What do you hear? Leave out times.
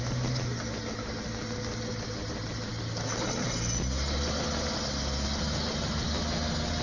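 Subaru Forester's engine running steadily as the car climbs a steep sandy slope on a roller ramp with X-Mode switched off.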